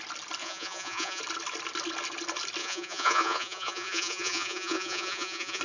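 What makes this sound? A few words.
water pouring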